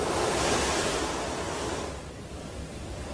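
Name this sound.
snowboard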